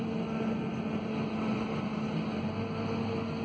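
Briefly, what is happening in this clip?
Scania DC9 five-cylinder diesel engine of a Scania K230UB city bus running under way, heard from inside the cabin.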